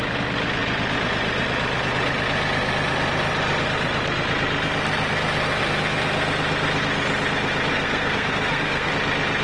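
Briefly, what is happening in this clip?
Compact tractor's diesel engine running steadily with a front-end loader in use.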